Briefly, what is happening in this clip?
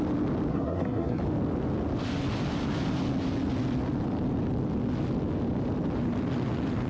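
Suzuki GSX-R 750 inline-four engine running at a steady pitch while riding, under heavy wind noise on the helmet microphone.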